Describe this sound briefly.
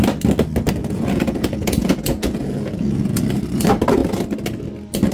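Dran Buster and Rhino Horn Beyblade X tops spinning in a clear plastic stadium.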